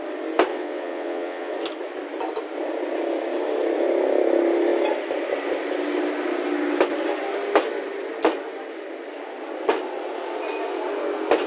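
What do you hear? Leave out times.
Cleaver knocking on a plastic cutting board as braised meat and tumbong are cut: several sharp, irregularly spaced chops over a steady background hum.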